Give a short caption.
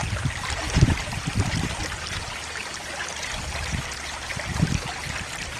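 A small stream trickling steadily.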